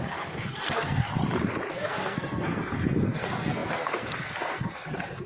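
Wind buffeting the microphone over small waves lapping against a stony lake shore.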